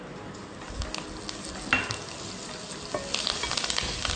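Hot ghee tempering in a pan sizzling and crackling with mustard seeds and dals. About three seconds in, fresh curry leaves go into the fat and the crackle grows denser and louder as they sputter.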